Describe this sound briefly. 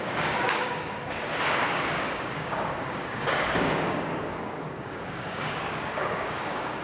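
Ice hockey play in a rink: several sharp knocks and thuds spread through, from puck, sticks and players hitting the boards and glass, over a steady din of skates and play.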